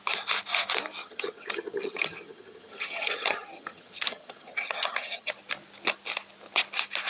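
Coloured pencil scratching across paper in quick, irregular strokes as waves are drawn on a folded paper boat, over a faint steady hum.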